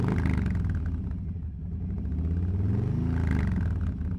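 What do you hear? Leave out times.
Harley-Davidson Low Rider S's V-twin engine through Zard 'Avio' Racing slip-on mufflers.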